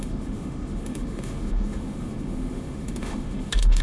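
Computer keyboard keystrokes and mouse clicks while a spreadsheet formula is edited: a few scattered taps, then a quicker run of them near the end, over a steady low hum.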